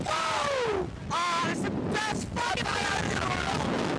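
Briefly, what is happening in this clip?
Riders on a Slingshot reverse-bungee ride screaming.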